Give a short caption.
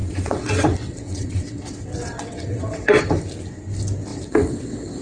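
Wooden spoon stirring grated cheese into moist semolina helva in a stainless steel pot on the heat: faint soft scraping with a few sharp knocks of the spoon against the pot.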